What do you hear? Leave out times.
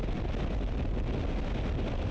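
Heavy wind buffeting a camera mounted outside a car's window at track speed.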